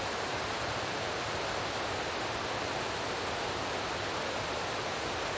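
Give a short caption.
A steady, unchanging rushing hiss.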